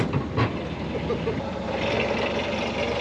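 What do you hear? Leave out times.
Forklift engine running steadily while it lifts and carries a Jeep on pallets.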